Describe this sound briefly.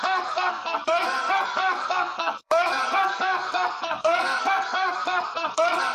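A man laughing hard and without pause, a rapid chain of short laughs repeated over and over as a looped film clip.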